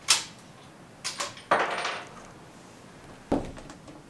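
A sharp crack, then the bolt of a CZ 457 .22 LR rifle being cycled by hand: rattling clicks and a sliding scrape as it is drawn back, a thud as it is pushed forward, and a final click as the handle is locked down.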